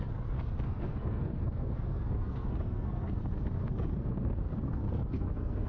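Wind buffeting the microphone at a moving DEMU train's open window, over the train's steady running rumble.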